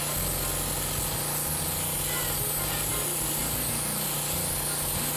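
Gas-engine pressure washer running steadily at full pressure, with the hiss of a wet-blasting nozzle's water jet spraying against pool tile.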